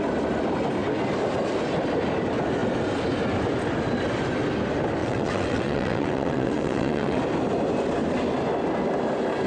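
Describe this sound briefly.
Cars of a Norfolk Southern manifest freight train rolling past, a loud steady rumble and clatter of steel wheels on the rails.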